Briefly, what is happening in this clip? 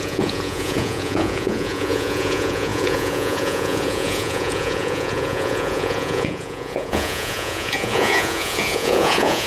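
Washed basmati rice poured into an aluminium pressure cooker onto onion-tomato masala sizzling in oil, a steady hiss with a few clicks of grains and metal.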